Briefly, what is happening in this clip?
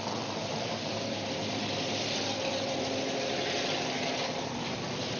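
Vintage race cars' engines rumbling as the cars drive past one after another on a dirt track.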